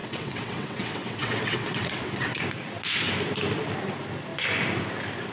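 Paper-and-foil wrapper crinkling and crackling as it is peeled off a surprise-egg capsule by hand, with two short, louder rustles past the middle.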